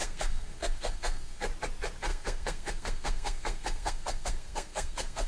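Rapid, even stabbing of a barbed felting needle through wool roving into a dense foam mat, about five short pokes a second, as the flat areas are gone over to secure the fibres.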